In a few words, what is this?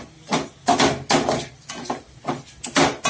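ladle and pan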